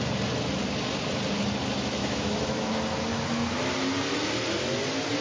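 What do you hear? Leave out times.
Econo Rod pulling tractor engines running at full throttle while dragging a weight-transfer sled.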